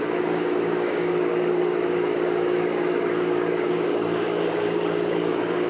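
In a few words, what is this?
boat engine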